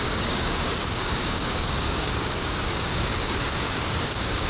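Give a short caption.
Wood fire burning in an outdoor fire pit.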